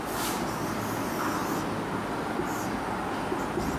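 Steady rumbling background noise with a few faint, brief squeaks.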